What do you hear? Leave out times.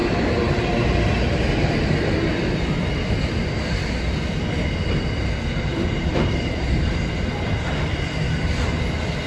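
Container wagons of a long freight train rolling past on jointed track, a steady rumble of steel wheels on rail with a faint high wheel squeal.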